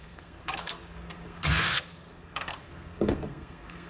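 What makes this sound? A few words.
cordless drill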